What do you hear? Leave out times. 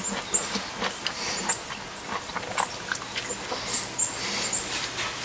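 Woodpecker pecking at a hanging birch-log feeder: faint, irregular taps and clicks, with brief, thin, high bird chirps scattered through.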